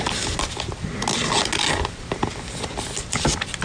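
Trading card being handled and slid into a clear plastic sleeve: soft scraping and rustling of card against plastic, loudest about a second in, with a few light clicks.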